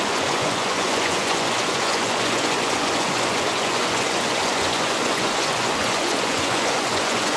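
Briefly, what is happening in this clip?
Mountain river rushing over rocks: a steady, unbroken rush of water. The rush turns duller.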